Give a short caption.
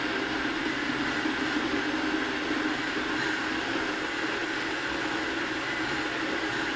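Countertop blender motor running steadily at speed, blending a hot strawberry-and-cream ice cream base until smooth.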